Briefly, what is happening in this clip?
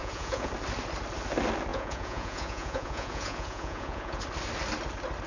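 Hazelnuts clattering in a quick run of small clicks as they are raked out of a nut harvester's outlet into a plastic tub.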